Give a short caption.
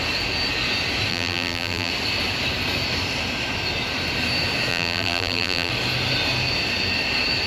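Double-stack container well cars rolling past on the rails: a steady rumble of wheels on track, with a faint high wheel squeal running over it.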